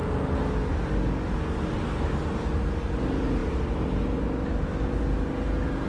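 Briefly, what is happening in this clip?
A 2019 Ford Mustang GT's 5.0 V8 driving along, heard from the open convertible cabin with wind and road noise.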